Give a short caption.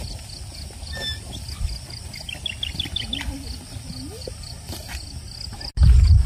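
Wet-field ambience of small animal calls.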